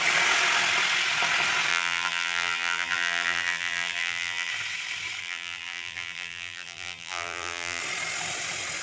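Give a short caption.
Mustard and cumin seeds crackling and popping in hot oil in a tempering, the pops growing denser and louder.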